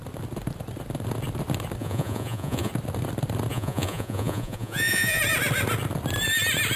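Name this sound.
horse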